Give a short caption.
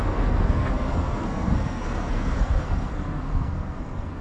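A car passing on a street.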